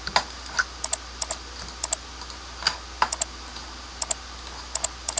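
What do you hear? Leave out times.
Irregular clicks of computer keyboard keys and mouse buttons, single or in quick little runs, over a steady electrical hum.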